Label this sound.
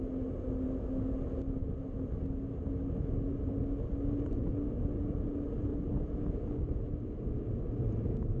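bicycle ride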